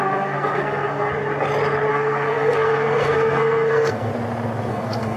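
Electric bike hub motor whining steadily under way over tyre and wind noise, its pitch creeping slightly upward. About four seconds in there is a click, and the whine drops to a lower steady tone.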